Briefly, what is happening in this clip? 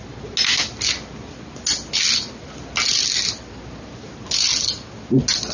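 Ratchet wrench clicking in short, faint bursts, about ten of them with pauses between, as the rocker-arm adjusting nuts on a V8 with hydraulic lifters are turned to set the valve lash.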